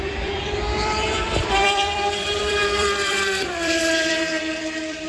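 Train horn blowing one long sustained chord, its pitch dropping slightly about three and a half seconds in, over the rumble of highway traffic.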